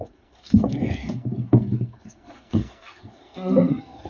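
Plunger of a tall wooden butter-tea churn thrust down and pulled up through the liquid, a sudden low churning stroke about once a second, four strokes in all, the first the loudest.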